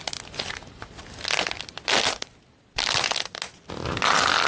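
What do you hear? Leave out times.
Hands squeezing and tearing apart fake fruit with a painted shell and crumbly white filling: a dozen or so separate bursts of crunching and crackling with short pauses between.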